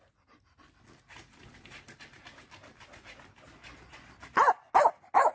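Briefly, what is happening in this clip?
Sleeping golden retriever breathing heavily.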